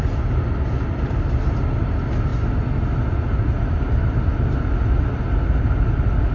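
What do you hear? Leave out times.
Steady low rumble heard from inside a car as a Boeing 787-9 jet airliner comes in on final approach.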